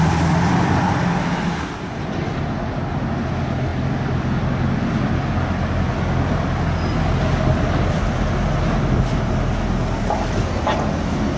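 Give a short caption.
Heavy articulated lorries with diesel engines driving past one after another, their engines and tyres running steadily.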